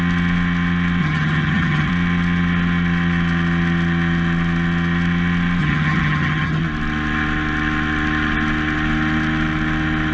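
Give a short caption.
Vehicle engine running steadily under way.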